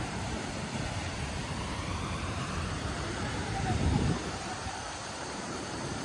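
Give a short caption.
Steady rushing of a waterfall and the water running through the pool below it.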